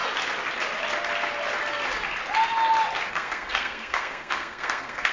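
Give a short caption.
Audience applauding.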